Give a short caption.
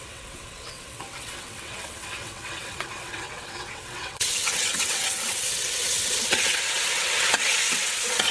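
Pieces of red meat and garlic frying in oil in an aluminium pot, stirred with a metal ladle.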